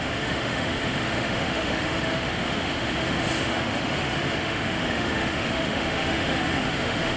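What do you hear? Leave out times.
Fire apparatus diesel engines running steadily at the fire scene, a continuous loud drone.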